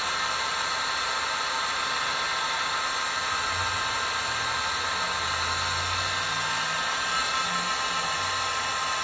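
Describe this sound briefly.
Electric heat gun running steadily: a constant blowing rush with a faint steady whine, as it heats a shrink-wrap grip sizer on a racquet handle.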